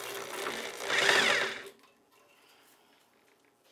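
Cordless drill spinning a grain mill's rollers for about two seconds, the motor pitch rising as it speeds up, then stopping.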